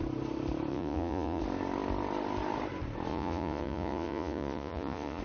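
Crossfire motorcycle's engine running steadily while riding, its note dropping briefly about halfway through, with wind buffeting the microphone.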